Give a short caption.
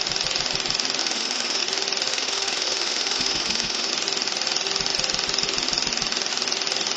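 Stationary pulsed laser welder firing a fast, even train of pulses, heard as rapid tapping over a steady machine hum, while it welds a seam on a part turning on its rotary axis.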